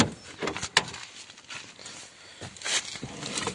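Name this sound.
knocks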